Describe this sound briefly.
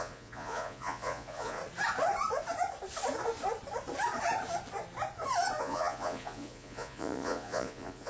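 Kuvasz puppies play-fighting, with a busy run of short, high-pitched play growls, whines and yips and scattered clicks and knocks.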